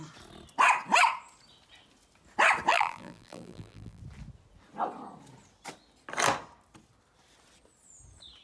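Small dog barking repeatedly, short sharp barks that mostly come in quick pairs.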